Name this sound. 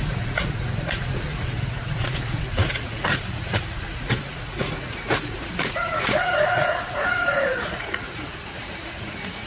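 rooster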